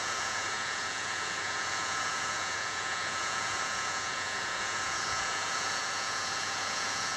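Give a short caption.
Hair dryer blowing hot air onto a smartphone's battery to soften its adhesive, running steadily and loudly.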